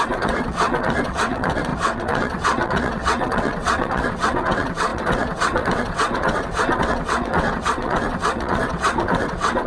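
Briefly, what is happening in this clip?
1925 Hein 18 hp hot-bulb marine engine running slowly.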